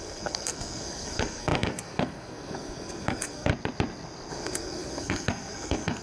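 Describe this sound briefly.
Starmine firework barrage.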